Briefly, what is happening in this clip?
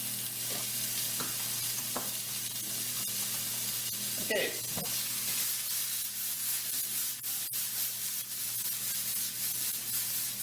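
Cauliflower, mushrooms and shaved garlic sizzling in oil in a nonstick frying pan.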